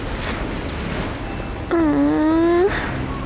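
A woman's brief wordless vocal sound, held for about a second near the middle, with a slightly rising pitch, over a faint steady background hiss.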